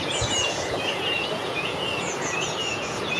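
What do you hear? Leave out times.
Several small songbirds singing and calling together, a busy mix of high chirps and short trills over a steady hiss.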